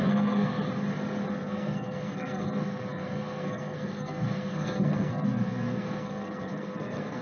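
Room tone of a courtroom audio recording: a steady electrical hum and low background rumble, with a brief louder noise at the very start that fades within about a second and faint muffled sounds around four and a half seconds in.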